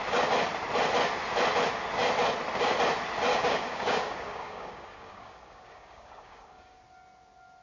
Xinguang Rd., Pingzhen Dist. - The train runs through
Next to the tracks, Cicada cry, traffic sound, The train runs through, The microphone is placed in the grass
Zoom H2n MS+ XY